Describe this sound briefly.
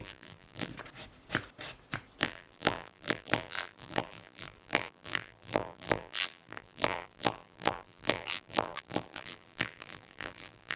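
Raw sweet potatoes being peeled with a hand peeler, faint quick scraping strokes.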